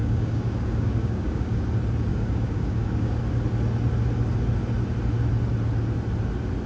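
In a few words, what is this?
aircraft engine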